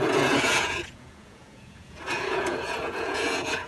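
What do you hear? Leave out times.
A steel putty knife scraping wrinkled, softened old paint off a flat metal panel, in three long rasping strokes.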